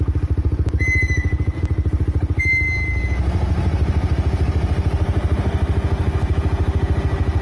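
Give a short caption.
Scania heavy-haul truck's diesel engine running at low speed as it pulls a loaded lowbed trailer, a steady low drone.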